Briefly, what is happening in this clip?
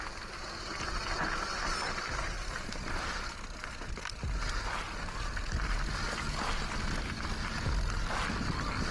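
Mountain bike rolling down a dirt forest trail: knobby tyres crunching over loose soil and the bike rattling over bumps, with sharp knocks here and there and a low rumble.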